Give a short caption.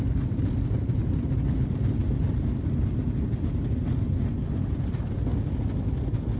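Jet airliner's engine and rollout noise heard from inside the cabin during the landing run.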